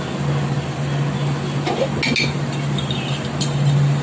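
A metal spoon clinking against a dish or container, two sharp clinks close together about halfway through and a lighter tick a second later, over a faint low steady hum.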